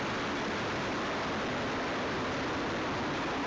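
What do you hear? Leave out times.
A freight train of ethanol tank cars rolls past close by, a loud, steady rumble and rattle of wheels on rail.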